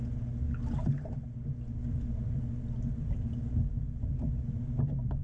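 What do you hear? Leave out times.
Steady low underwater rumble with a constant hum inside a large 1800-gallon aquarium, heard through a submerged camera, with scattered clicks and knocks.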